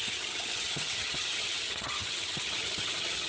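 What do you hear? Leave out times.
Whole shallots and green chillies sizzling steadily as they fry in hot oil in a kadai.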